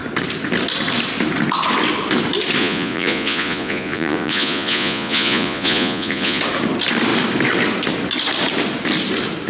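Fencers' footwork on the piste during an épée bout: a dense, irregular run of thumps and taps from shoes striking the strip as they advance, retreat and stamp.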